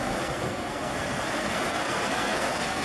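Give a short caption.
Ocean surf breaking and washing up a sandy beach, a steady rushing that swells and eases with the waves, with wind buffeting the microphone.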